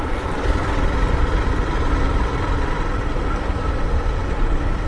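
Motorcycle engine running steadily while riding, heard from the rider's seat, with a continuous low rumble.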